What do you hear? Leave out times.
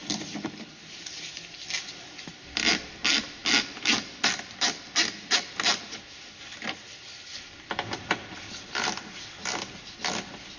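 Socket ratchet clicking in short quick runs as small screws are backed out of a plastic wheel-well liner.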